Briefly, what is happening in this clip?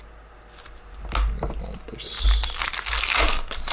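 Foil wrapper of a hockey card pack being torn and crinkled.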